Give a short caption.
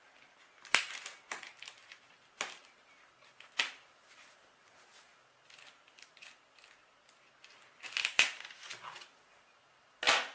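Hands handling a box wrapped in plastic packing tape inside a torn cardboard carton: irregular sharp crackles and snaps of tape and cardboard, about a dozen spread out with quiet gaps between them.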